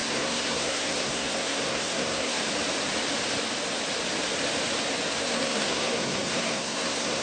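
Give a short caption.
Waterfall running over rocks and ice: a steady, unbroken rush of falling water.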